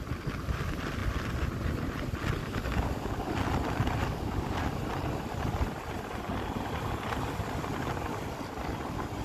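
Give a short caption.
Yamaha Crypton S motorcycle's small single-cylinder engine running at steady road speed under a heavy rush of wind over the microphone.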